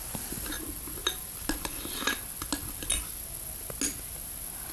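A metal spoon stirring thick slime in a ceramic bowl: a scattering of faint clicks and clinks of the spoon against the bowl, with one sharper clink about four seconds in.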